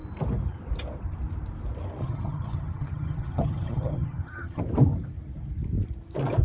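Wind and water noise around a small boat, with a few knocks on the hull. Geese start honking about four seconds in.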